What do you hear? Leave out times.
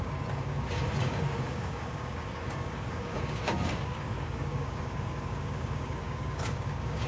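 A 2002 Ford F150's V8 engine idling steadily, heard from beneath the truck by the drive shaft.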